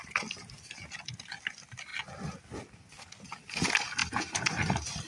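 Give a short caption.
Bison feeding at close range.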